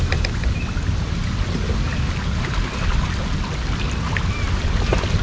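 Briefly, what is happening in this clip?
Wind rumbling on the microphone over water lapping and trickling at the edge of a pond, steady throughout.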